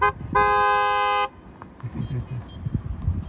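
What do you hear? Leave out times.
Car horns honking from a line of arriving cars, the celebratory honking of a wedding convoy.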